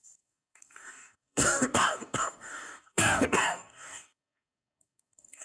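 A man coughing on a recorded phone voice message: a faint cough about half a second in, then two loud, hoarse coughing fits about one and a half and three seconds in.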